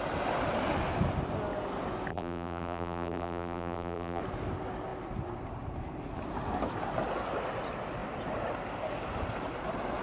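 Small waves washing onto a sandy beach, swelling about a second in and again around seven seconds, with wind on the microphone.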